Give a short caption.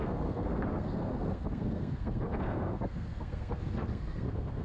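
Wind rushing over the camera microphone of a moving road bike at speed: a loud, steady, buffeting roar that rises and falls a little with the gusts.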